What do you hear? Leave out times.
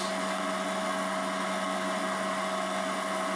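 Steady machine hum made of several constant tones, from the extruder's stepper motor and its driver.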